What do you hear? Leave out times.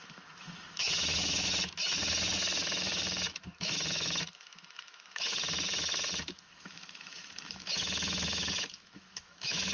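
Airsoft electric rifle (AEG) firing on full auto.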